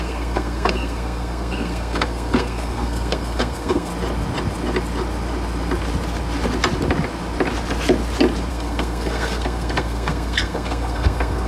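Scattered light clicks and metallic knocks of hand tools and 14 mm bolts being handled at a car's floor-mounted seat belt anchor, coming more often in the second half, over a steady low hum.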